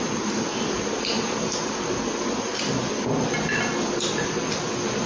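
Fingers and a mutton bone clicking and tapping against a glass plate while food is picked apart by hand: a handful of light, scattered clicks, with one louder knock a little past halfway.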